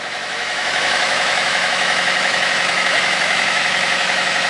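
An engine running steadily, growing louder over about the first second and then holding even.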